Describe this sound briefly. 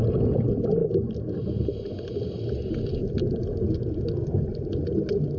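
Underwater sound as heard by a diver's camera: a steady low rumble.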